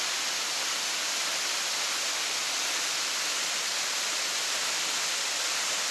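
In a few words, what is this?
waterfall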